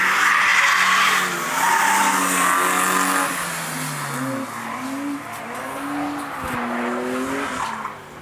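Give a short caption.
BMW 328i being driven hard on a circuit.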